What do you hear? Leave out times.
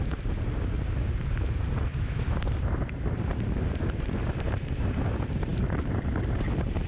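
Steady wind rumble buffeting the microphone of a camera mounted on a moving motorcycle, with a dense low roar and no distinct engine note or individual knocks standing out.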